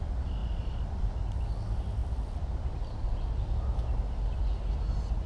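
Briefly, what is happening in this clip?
Steady low outdoor background noise with a few faint, short bird chirps.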